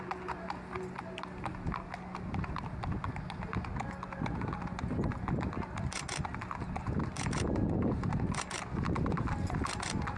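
Hooves of Arabian racehorses clip-clopping on a paved path as they are led at a walk, an irregular run of sharp hoof strikes. A burst of low rumbling noise comes about seven seconds in.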